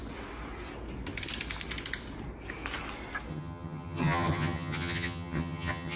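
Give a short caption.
Long torque wrench ratcheting on a brake caliper bolt: short runs of quick pawl clicks as the handle is swung back, in two spells.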